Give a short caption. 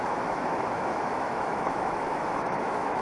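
Fast-flowing mountain river running high, a steady even rush of water.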